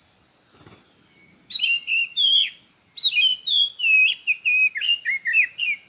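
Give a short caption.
Oriental magpie-robin singing.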